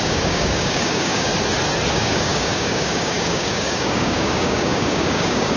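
Athirappilly waterfall in heavy monsoon flood: a large volume of water pouring over the falls with a steady, loud, even rush.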